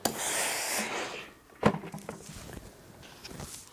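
Hand iron pressing small patchwork pieces on a felt pressing mat: a hiss of about a second near the start, then a single sharp click, then faint rustling of fabric.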